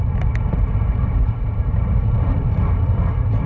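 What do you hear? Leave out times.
Wind rushing over an action camera's microphone at road-cycling speed, a steady low rumble, with a few faint clicks here and there.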